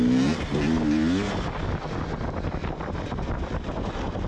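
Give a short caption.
Two-stroke 300 cc enduro motorcycle engines revving hard as the bikes ride, the pitch climbing and falling in repeated sweeps as the throttle is opened and shut, three main climbs across the stretch.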